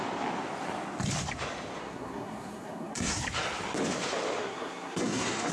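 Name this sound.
fireworks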